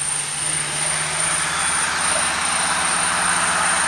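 Outdoor background noise: a rushing sound like a vehicle going by that grows slowly louder, over a steady low hum and a steady, pulsing high insect trill.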